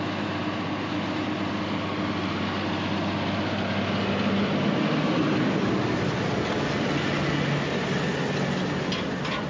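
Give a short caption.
Tractor engine running steadily.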